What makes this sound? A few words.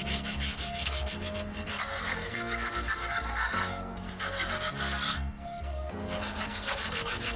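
sandpaper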